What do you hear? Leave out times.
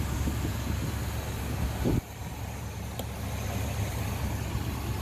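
1974 Chevrolet C30 wrecker's engine idling steadily, running again after sitting about five years.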